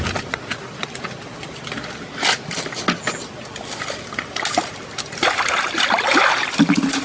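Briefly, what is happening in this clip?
Bare feet stepping over a fallen log and dry brush, with a few sharp knocks and taps.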